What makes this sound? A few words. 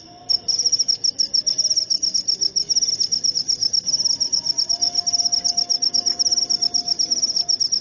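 cricket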